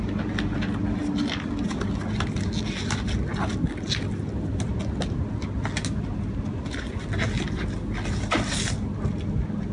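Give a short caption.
Grey peel-off coating being rubbed with a microfiber cloth and peeled off a car door, giving scattered small crackles, clicks and scrapes.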